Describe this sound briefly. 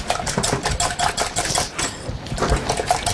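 A utensil beating eggs and milk in a mixing bowl.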